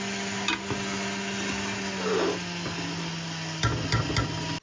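A steel ladle clinks against an aluminium cooking pot of jaggery syrup, once about a second in and three times in quick succession near the end. Under it runs a steady motor hum with hiss. Everything cuts off abruptly just before the end.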